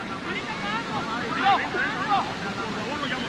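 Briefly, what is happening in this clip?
Scattered shouts and calls from players and onlookers, heard from a distance and overlapping, over a steady background hiss.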